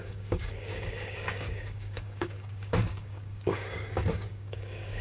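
A few small clicks and taps from small airbrush parts being handled and set down in a foam-lined case, the sharpest about two and a half seconds in, over a low steady hum.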